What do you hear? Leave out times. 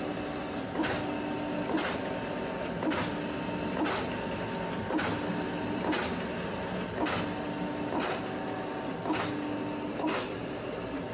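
Canon imagePROGRAF PRO-2100 large-format inkjet printer printing.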